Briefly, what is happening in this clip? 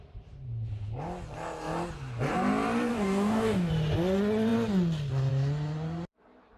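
Rally car coming closer at speed on a gravel stage, its engine revving hard, with the pitch rising and falling several times as the throttle comes on and off.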